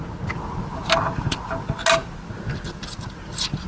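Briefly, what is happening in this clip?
Scattered light clicks and taps of a hand and tool on engine-bay parts while bolts and wire holders are being loosened.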